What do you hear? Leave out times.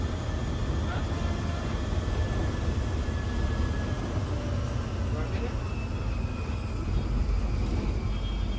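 Steady engine and road rumble heard from inside a moving AC sleeper bus, with vehicle horns tooting briefly a few times.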